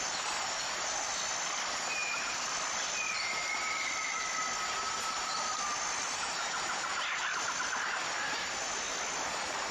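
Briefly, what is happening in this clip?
Rainforest ambience.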